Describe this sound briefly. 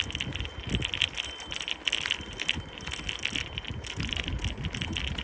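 Bicycle rolling over cracked, patched asphalt: steady tyre noise with frequent small rattles and knocks from the bumpy surface, and irregular low rumbling of wind buffeting the microphone.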